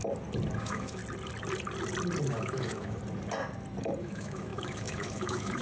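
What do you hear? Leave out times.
Water from a tap splashing into a ceramic sink as hands are rinsed under it.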